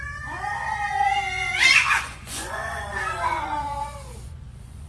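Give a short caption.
Two street cats caterwauling at each other in a territorial standoff.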